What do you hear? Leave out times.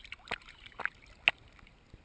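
Water sloshing and gurgling around a camera held just under the sea surface.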